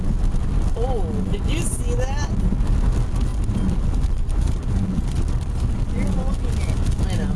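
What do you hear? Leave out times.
Steady low rumble of a car's engine and tyres, heard from inside the cabin while driving, with faint voices talking now and then underneath.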